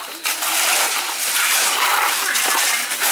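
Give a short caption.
Shovels and other metal hand tools scraping and clinking through wet concrete and gravel in rapid, irregular strokes, as concrete is mixed and placed by hand for a foundation tie beam.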